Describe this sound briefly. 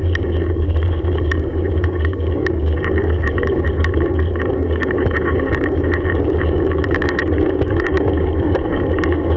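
Bicycle rolling along a tarmac path, heard through a camera mounted on the bike: a steady rumble and rattle from the tyres and frame, with scattered clicks and knocks over bumps.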